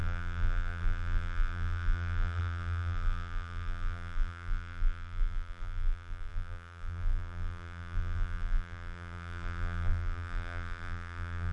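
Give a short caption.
Wind buffeting the microphone of a camera on a moving motorbike, with the motorbike's engine running steadily underneath.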